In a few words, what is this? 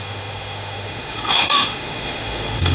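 spoon and pan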